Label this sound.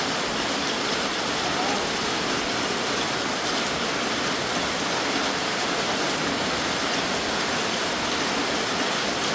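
rain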